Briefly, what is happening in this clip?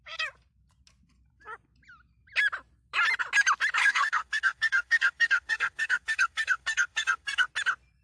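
Grey francolins calling. Scattered short calls give way to two long runs of rapid, loud, harsh repeated notes.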